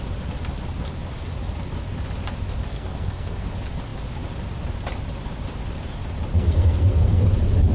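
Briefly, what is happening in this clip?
Thunderstorm: steady rain with scattered drop taps.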